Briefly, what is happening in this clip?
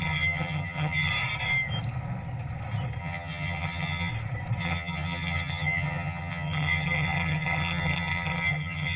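Jeep's engine running steadily under load at low speed as it crawls up a rocky off-road trail, with a few spells of higher hiss early on the climb.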